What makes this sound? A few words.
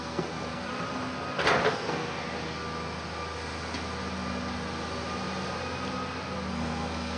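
excavator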